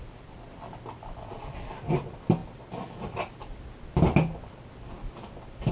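Cardboard box handling: rustling and scraping with a few knocks, the loudest cluster about four seconds in, as a heavy AGM car battery is pulled out of its packaging.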